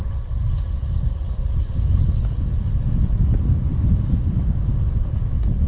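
Wind buffeting the microphone while cycling, a loud low rumble that surges and fades, easing slightly near the end.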